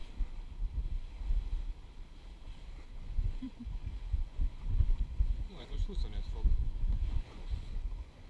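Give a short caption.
Wind buffeting the microphone on a sailing yacht under way, with water rushing along the hull.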